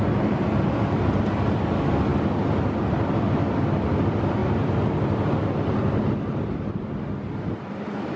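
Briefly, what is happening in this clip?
Jet-propelled whale-watch boat running at speed: a steady low engine hum under the rush of its churning wake, with wind on the microphone.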